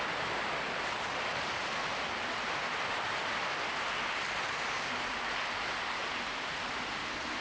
Dabaisha Diving Area, Lüdao Township - At the beach
At the beach, sound of the waves
Zoom H2n MS +XY
30 October 2014, 14:52